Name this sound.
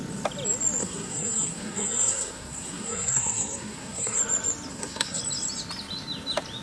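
bird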